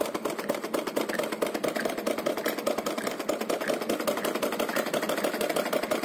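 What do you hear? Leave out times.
Citizen sewing machine running and stitching: a fast, even clatter of the needle mechanism.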